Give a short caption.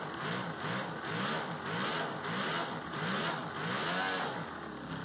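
Toyan X-Power model V8 four-stroke engine revved up and down in quick repeated blips.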